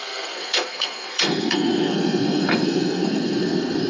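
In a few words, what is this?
knife chopping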